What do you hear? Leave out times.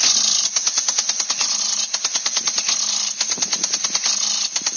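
Impact sprinkler running, its swinging arm knocking in a rapid, even rattle of clicks over the hiss of the water spray.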